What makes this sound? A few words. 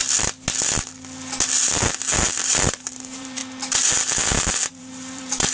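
welder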